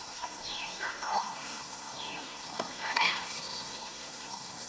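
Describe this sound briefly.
Summer field ambience: a steady high-pitched insect drone with scattered bird calls.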